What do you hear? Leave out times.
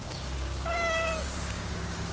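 A hungry stray cat meowing for food.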